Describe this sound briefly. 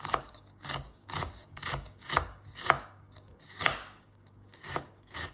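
Kitchen knife chopping a red onion finely on a wooden cutting board.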